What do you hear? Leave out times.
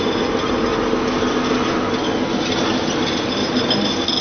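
Remote-controlled scale-model CAT soil compactor driving over dirt: a steady mechanical hum with scattered light clicks and clinks.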